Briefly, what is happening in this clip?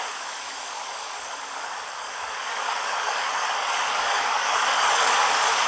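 Small waves washing up on a sandy beach.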